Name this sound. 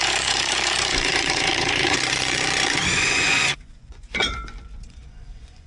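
impact wrench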